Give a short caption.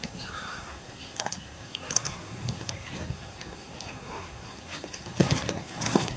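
Soft rustling and scratching of fabric as a four-week-old kitten moves about on a blanket.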